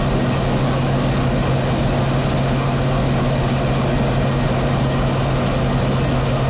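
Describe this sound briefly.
1952 GMC XM211 truck's GMC 302 straight-six engine and drivetrain running steadily at road speed, heard from inside the cab.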